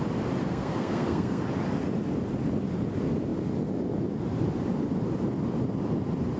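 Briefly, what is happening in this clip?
Atlantic surf breaking on a sandy beach and washing up the shore, a steady rush of waves, with wind buffeting the microphone.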